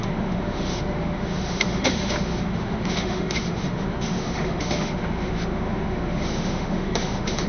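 A .45-calibre bore brush on a cleaning rod, worked back and forth through the barrel of an 1875 Uberti Outlaw revolver, giving faint, irregular scrapes and clicks as it loosens fouling. Under it is a steady low hum.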